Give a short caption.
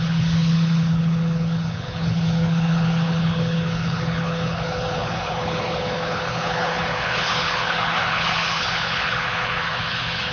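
Jet engines of a Bombardier Global 5000 business jet running steadily: a constant whine over a low hum with a broad rushing noise. The sound swells gently in loudness a few times, and the whine's pitch stays level with no spool-up to take-off power.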